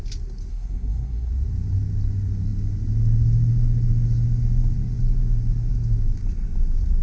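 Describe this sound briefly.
2003 GMC Sierra 2500HD's 6.0-litre V8 heard from inside the cab as the truck pulls away in four-wheel high.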